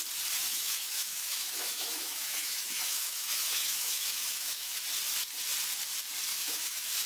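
Ginger-garlic paste sizzling in hot oil in a nonstick frying pan, a steady hiss, as it is stirred with a wooden spatula to brown it lightly.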